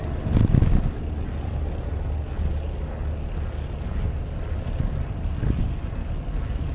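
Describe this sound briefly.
An engine passing close by.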